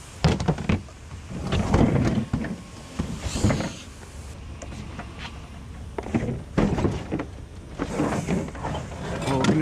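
A mini fridge being picked up and carried to a pickup truck: several knocks and thumps from its casing and the handling, with scraping and shuffling in between.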